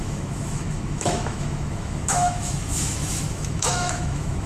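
Three light clicks of a container being handled during weighing on a laboratory balance, the last two each followed by a brief ringing note, over a low steady hum.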